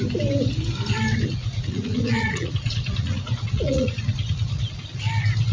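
Domestic pigeons cooing: several faint, low, warbling coos that rise and fall, over a steady low hum.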